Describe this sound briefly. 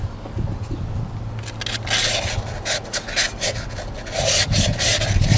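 Hand sanding of a rusted cylinder bore in a Toyota 1KZ-TE diesel block with 180-grit wet-and-dry paper. It sounds as rapid back-and-forth rasping strokes in several bursts, separated by short pauses.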